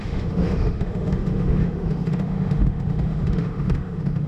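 Vintage trial motorcycle's engine running at low revs under load as the bike climbs a rock step, with a brief rise in revs near the start.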